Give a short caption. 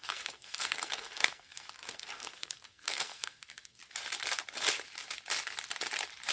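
Small clear plastic zip bags of diamond-painting drills crinkling as they are handled, in irregular crackly bursts with short pauses.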